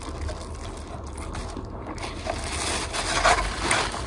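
A paper napkin rustling and crinkling as it is handled, in the second half after a couple of quiet seconds, loudest in two brief scrunches near the end.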